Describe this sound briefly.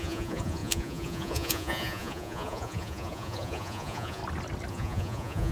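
Small waves lapping against the hull of a small metal fishing boat, with wind buffeting the microphone.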